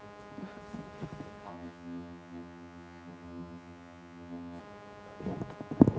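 Steady electrical mains hum from the microphone and sound system, under faint, indistinct voices. Near the end a voice comes in louder.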